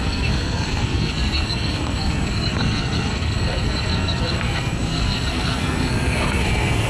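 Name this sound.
RC airplane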